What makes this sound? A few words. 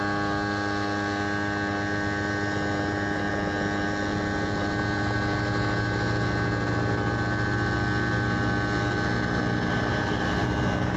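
helicopter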